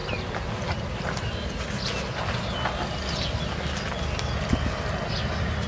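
Knife cutting chunks off a fresh cucumber into a steel bowl: a string of light, irregular clicks as the blade snaps through the flesh.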